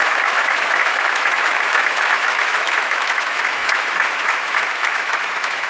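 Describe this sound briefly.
Large audience applauding, many hands clapping together.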